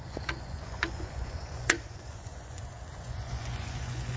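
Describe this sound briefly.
Sausages sizzling in beer in a small pan over a solid-fuel pocket stove: a steady hiss.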